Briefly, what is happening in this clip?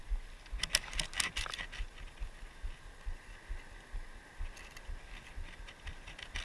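Wind buffeting the microphone over a steady wash of sea, with rapid irregular clicking and rattling from a size-5000 spinning reel as it is cranked against a hooked fish.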